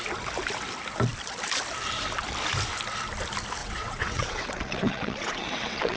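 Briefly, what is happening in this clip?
Sea kayak being paddled through choppy water: repeated paddle splashes and water slapping the hull, over steady wind rushing on the microphone.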